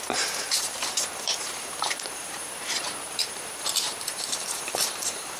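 Folded sandpaper rubbing along the end of a coated wire, faint irregular scratches and rasps as the insulation is stripped off.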